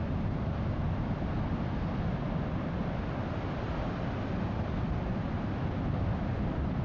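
Steady rush of surf breaking on a rocky shore, mixed with wind blowing across the microphone.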